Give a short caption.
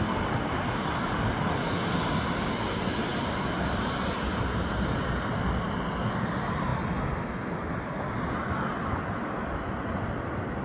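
Embraer E190 airliner's two General Electric CF34-10E turbofan engines running steadily at taxi power as the jet rolls along the taxiway.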